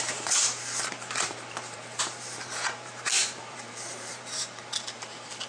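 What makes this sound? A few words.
trading cards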